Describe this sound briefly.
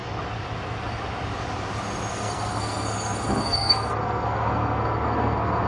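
An electric bell rings rapidly and steadily.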